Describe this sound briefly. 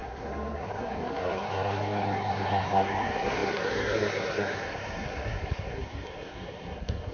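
A motor vehicle drives past.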